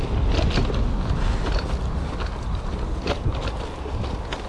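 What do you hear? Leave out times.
Bafang BBS02 e-bike ridden off-road: wind rumbling on the microphone, with scattered sharp clicks and rattles from the bike over rough ground.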